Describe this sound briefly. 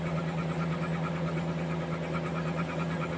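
Large vertical band sawmill running with a steady hum, its blade sawing lengthwise through a big trembesi (rain tree) log.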